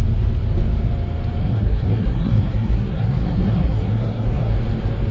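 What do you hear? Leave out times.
Mazda RX-8's two-rotor rotary engine and road noise, heard inside the cabin as a steady low rumble.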